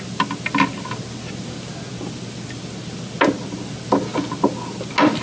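A few light clicks and taps from a hand handling a small floating boat and a block anchor on a string in a glass aquarium. There is a sharper click about three and a half seconds in, a small flurry of ticks just after it, and the loudest click shortly before the end.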